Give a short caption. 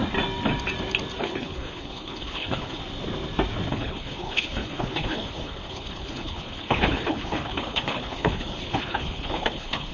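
Small saddle-tank steam locomotive and brake van rolling slowly along the track, with irregular clicks and clanks from the wheels and running gear over a steady rumble.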